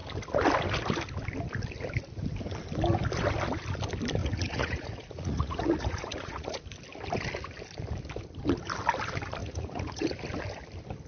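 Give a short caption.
Kayak paddle strokes from an inflatable kayak.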